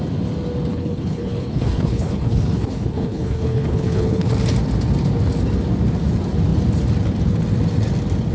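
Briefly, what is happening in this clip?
Jet airliner cabin noise on final approach: a steady roar with a faint engine hum.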